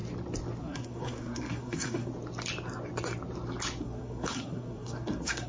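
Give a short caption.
Close-up eating sounds: biting and chewing grilled pork chop, heard as scattered soft wet clicks and smacks from the mouth, over a faint steady low hum.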